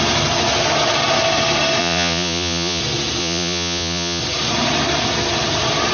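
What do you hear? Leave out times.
Belt grinder running with a motor hum while a pattern-welded steel spear head is pressed against the abrasive belt for the rough grind, the grinding sound rising and falling over the passes.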